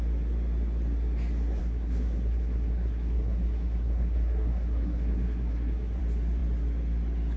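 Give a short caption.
Steady, unchanging low rumble with a constant hum, from an unseen motor or machine, with a few faint soft clicks.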